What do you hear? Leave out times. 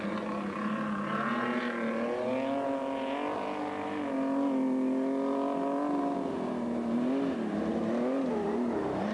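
Racing sedans' engines running hard in a pack, their pitch rising and falling as they accelerate and lift.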